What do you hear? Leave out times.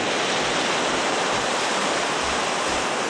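Ocean surf breaking and washing up the beach in a steady rush, with wind buffeting the microphone in low, irregular thumps.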